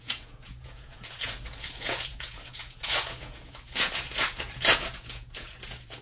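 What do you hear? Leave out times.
A shiny foil wrapper of a Panini Legacy football card pack being torn open by hand and crinkled.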